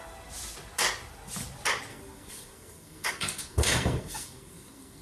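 A few scattered knocks and thuds, four in all, the loudest a heavy thud near the end.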